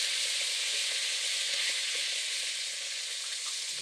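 Thick slabs of pork belly searing in hot oil in a deep pot: a loud, steady sizzle that eases slightly toward the end, the sound of oil hot enough for searing.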